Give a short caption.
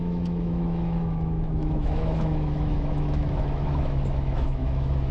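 Off-road 4x4's engine running steadily as it drives a muddy forest trail, heard from inside the cab, its pitch shifting a little now and then.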